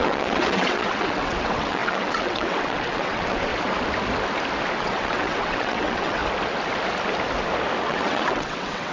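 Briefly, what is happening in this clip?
Small mountain stream running steadily over rocks in an even rush of water.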